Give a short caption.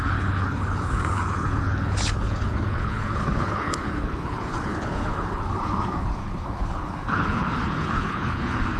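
Steady wind rumble buffeting an open-air action-camera microphone, with a few short clicks scattered through.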